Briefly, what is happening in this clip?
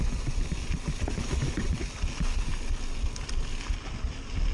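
Mountain bike descending rough dirt singletrack at speed: a constant clatter and rattle of the bike over rocks and ruts, with wind rumbling on the microphone.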